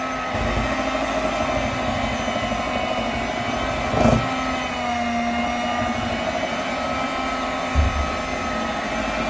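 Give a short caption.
Electric hand mixer running steadily, its beaters whisking cake batter in a plastic bowl.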